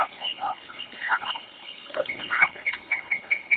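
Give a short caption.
Rottweiler chewing and gnawing on a large wooden stick, with short woody clicks and knocks.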